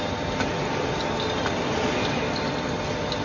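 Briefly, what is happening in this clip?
Aluminium tube latexing machine running steadily: a motor hum with several constant tones and a light rattle of tubes moving through its turret and along the conveyor.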